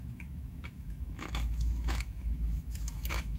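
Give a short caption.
A person chewing and crunching a homemade taco close to the microphone, with scattered small mouth clicks.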